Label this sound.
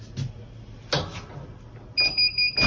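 heat press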